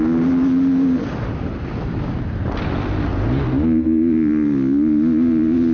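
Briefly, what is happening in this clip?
Motocross bike engine heard from on the bike while it is ridden hard.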